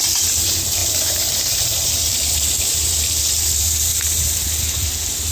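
Water hissing and gushing from a broken water pipe leaking on the house side of the meter, with a steady low hum underneath.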